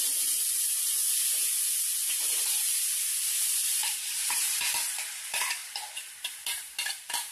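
Grated carrot dropped into hot ghee in a pan, sizzling loudly, the sizzle dying down over the next few seconds. From about three and a half seconds in, a spoon clicks and scrapes against the pan as the carrot is pushed in and stirred.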